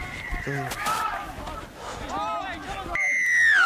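Players shouting short calls across a rugby league field during play. Near the end comes a loud, high, steady tone, like a whistle, that lasts under a second and drops in pitch as it stops.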